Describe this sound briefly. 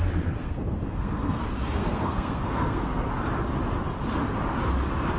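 Wind rushing and buffeting over the camera microphone on a moving Yamaha Cygnus 125 scooter, with the scooter's engine and road noise underneath.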